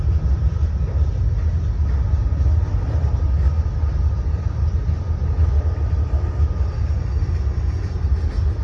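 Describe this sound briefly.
Freight train cars rolling past close by: a steady low rumble of steel wheels on rail.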